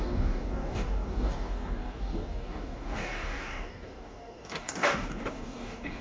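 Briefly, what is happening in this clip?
Electric tram running along the track, heard from the driver's cab.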